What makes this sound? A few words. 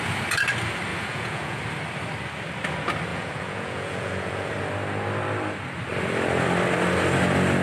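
vehicle engine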